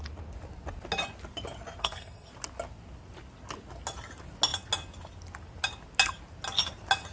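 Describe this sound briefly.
Spoons clinking and scraping against ceramic plates as people eat, in a string of separate sharp clicks.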